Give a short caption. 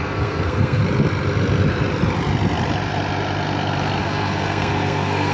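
Massey Ferguson 1035 DI tractor's three-cylinder diesel engine running steadily under load as its cage wheels work through a flooded paddy field.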